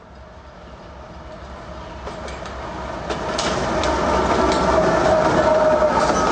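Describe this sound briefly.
Diesel freight train approaching: the lead locomotives, a lash-up of GE and EMD road units, rumble with wheel and rail clatter.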